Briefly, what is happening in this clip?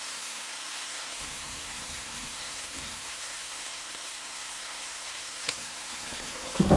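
Steady rain, an even hiss throughout.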